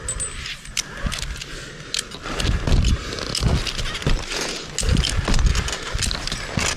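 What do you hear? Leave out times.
A tree climber's rigging hardware clinking and jingling, with irregular knocks, thumps and scuffs as he shifts his ropes and his position on the trunk; no saw is running.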